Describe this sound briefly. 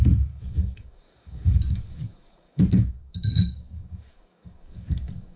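Small metal reel-stand parts of a Penn Senator 112H, the clamp bar, screws and bracket, being handled and set down on a padded mat: a series of soft knocks with three sharp metallic clinks.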